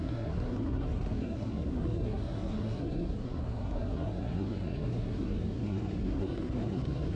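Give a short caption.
Motorcycle riding at highway cruising speed: a steady engine drone buried under heavy wind rush on the microphone, with no break or change in pace.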